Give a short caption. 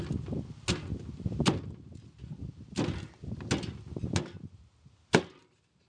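Machete chopping the husk off a green coconut.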